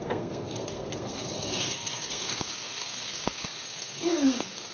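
Haggis frying in a hot pan: a sizzling hiss that swells up about one and a half seconds in and carries on, with a few faint clicks. A brief falling hum-like sound comes near the end.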